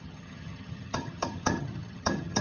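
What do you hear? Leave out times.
Metal slotted spoon clinking and scraping against a metal pot of rice as it is stirred: a quick run of about seven sharp clinks.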